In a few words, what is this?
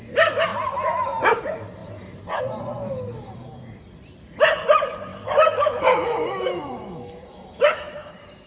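dog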